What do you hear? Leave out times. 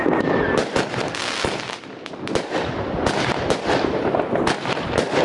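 16-shot firework cakes firing: a dense run of launch thumps, bangs and crackling breaks following one another in quick succession.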